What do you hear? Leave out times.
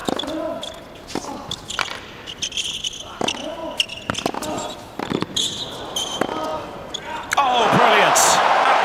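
Long tennis rally on an indoor hard court.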